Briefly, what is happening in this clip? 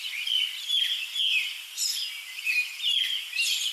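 Birds chirping.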